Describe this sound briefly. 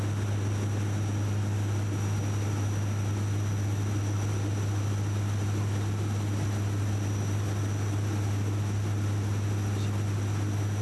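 Cabin noise inside a De Havilland Canada Dash 8 Q400 turboprop airliner on approach: the steady, deep drone of its six-bladed propellers, with a thin high whine above it.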